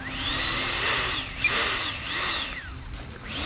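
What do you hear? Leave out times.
E-flite F-16's 70 mm electric ducted fan whining as the jet taxis, rising and falling in pitch several times with bursts of throttle.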